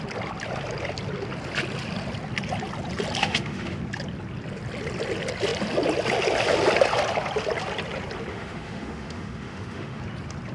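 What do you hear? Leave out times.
Spinning reel being cranked slowly, retrieving a bottom rig, with a steady low whir. Wind and water noise swell and fade a few times, and there are a few light clicks.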